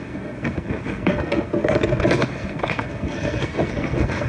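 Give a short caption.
Cardboard shipping box being handled and pried open: irregular scrapes, taps and crinkles.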